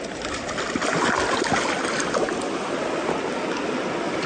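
Small freestone stream running over a gravel and cobble bed, a steady rush and trickle of shallow water, with a few short sharp splashes or knocks about a second in.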